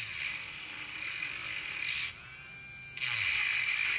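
Small battery-powered handheld electric nail drill running with a steady high whine. It thins out for about a second past the midpoint and comes back louder near the end.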